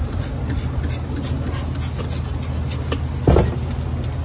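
Steady low background rumble with faint scattered ticks, and one short dull thump about three and a half seconds in.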